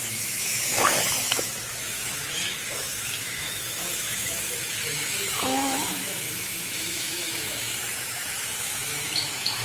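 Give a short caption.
Tap water running steadily into a bathroom wash basin, with scattered clicks and knocks of things being handled at the sink.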